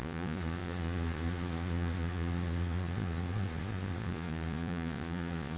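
Cummins L9N natural-gas engine of a New Flyer XN40 city bus idling while the bus stands still, heard from inside the passenger cabin: a steady low hum that swells for a few seconds and then eases back.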